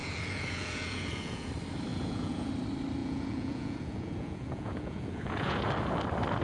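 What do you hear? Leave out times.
Motorcycle engine running steadily at a cruising speed of about 40 km/h, with wind rushing past.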